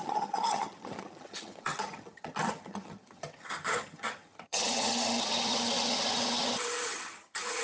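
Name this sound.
food chopper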